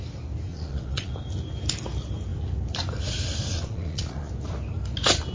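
Close-up mouth sounds of chewing a hand-fed mouthful of rice and fish-head curry, with small wet clicks and smacks. There is a brief rustle about three seconds in, a sharper click a little past five seconds, and a steady low hum underneath.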